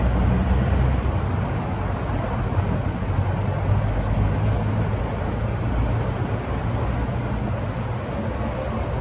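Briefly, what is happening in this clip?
Outdoor ambience of steady, even noise with no distinct source.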